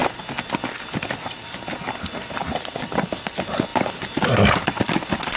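Hoofbeats of a Missouri Fox Trotter stallion moving quickly on arena dirt: a run of quick, uneven thuds, with a louder rush of noise about four seconds in.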